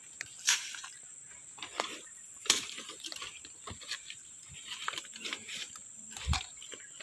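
Footsteps crunching and crackling through dry twigs and leaf litter, with two sharp snaps about a half and two and a half seconds in. A steady high-pitched insect drone runs underneath.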